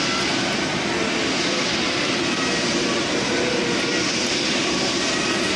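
Boeing 747-8F freighter's four GEnx-2B turbofans running at taxi power: a steady, loud jet engine noise that doesn't rise or fall.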